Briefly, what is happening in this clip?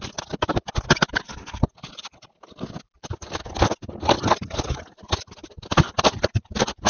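Polystyrene foam scenery being pried up and broken apart by hand: spells of squeaky, scratchy crackling and crunching, with short pauses between.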